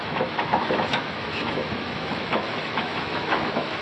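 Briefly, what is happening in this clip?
Komatsu PC200 hydraulic excavator's diesel engine running steadily under load, with many irregular metallic clanks and knocks from the working machine.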